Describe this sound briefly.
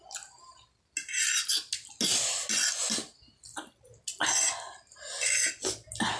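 Close-up eating noises.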